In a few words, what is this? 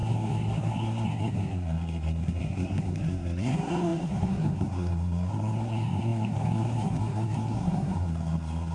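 van engine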